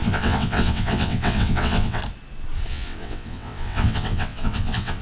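Computer keyboard typing: a run of quick keystrokes, with a brief pause a little past two seconds in.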